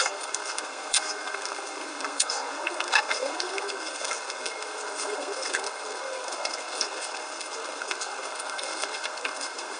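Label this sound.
clicks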